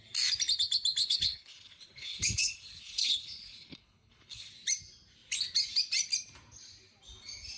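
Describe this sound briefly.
Peach-faced lovebirds chattering: rapid, high-pitched chirps and squeaks in short bursts, one after another.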